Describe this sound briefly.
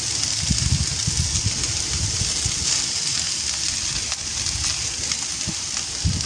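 Raw Wagyu steaks sizzling steadily as they sear on a hot charcoal grill grate, with a few sharp clicks as metal tongs set them down.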